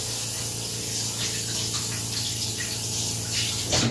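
Kitchen sink tap running faintly as hands are washed under it, with a short louder sound near the end.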